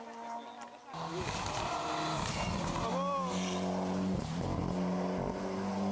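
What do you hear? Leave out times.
Rally car engine accelerating hard up a mountain road. It rises in pitch again and again, each climb cut short by a gear change, as the car drives away up the hill.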